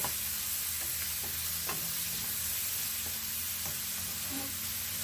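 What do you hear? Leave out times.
Chopped onion and tomato sizzling in hot oil in a nonstick wok, stirred with a wooden spatula that scrapes and knocks against the pan.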